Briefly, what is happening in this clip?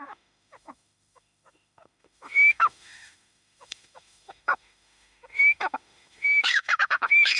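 Grey francolin calling.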